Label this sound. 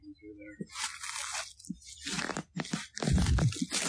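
footsteps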